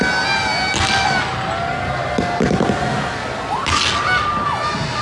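Aerial fireworks bursting: single sharp bangs roughly a second apart, with a quick cluster of cracks a little before the middle.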